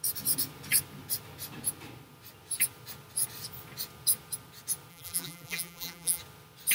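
Marker writing on a chart-paper pad: a run of faint, short scratchy strokes, several a second, as words are written out.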